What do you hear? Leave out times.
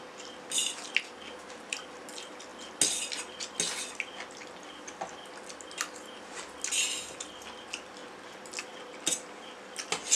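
A spoon and a fork scraping and clinking irregularly against stainless steel plates as noodles are scooped up and eaten, over a faint steady hum.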